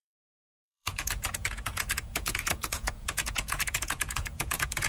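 Fast typing on a computer keyboard: a quick, uneven run of key clicks that starts about a second in and stops suddenly near the end.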